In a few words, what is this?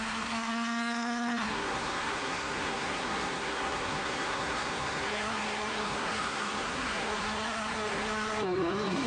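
race car engine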